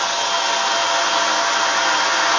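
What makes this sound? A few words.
drill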